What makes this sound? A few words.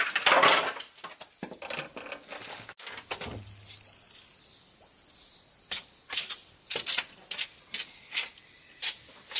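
hand tool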